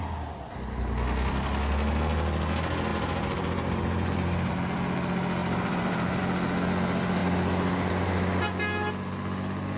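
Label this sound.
truck engine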